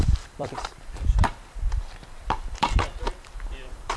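A basketball knocking against the hoop and bouncing on a concrete driveway after a made jump shot: a few sharp separate thuds, the loudest near three seconds in.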